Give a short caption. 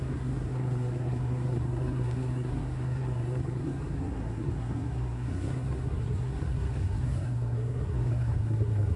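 ATV engine running at a steady, even pitch while riding along a dirt trail.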